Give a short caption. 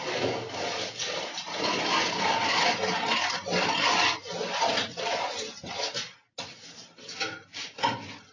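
A hand float rubbed back and forth over fresh sand-cement plaster on the lower part of a wall, a rasping scrape, as the patches of mortar are rubbed smooth.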